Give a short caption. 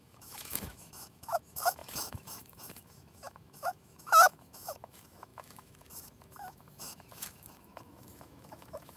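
Rabbit squeaking.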